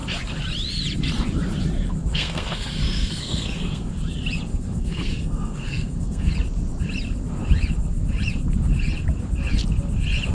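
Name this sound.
bird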